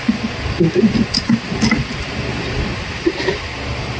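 A few light clicks and taps as a smartphone is handled and set into a folding desktop phone stand, over faint low handling noise.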